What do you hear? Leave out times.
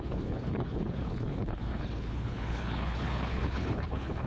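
Adventure motorcycle running at road speed, its engine under steady wind rush.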